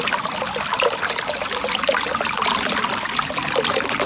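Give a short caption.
Shallow rocky stream running over a low stone ledge in a small cascade: a steady trickling rush of water with many small splashes.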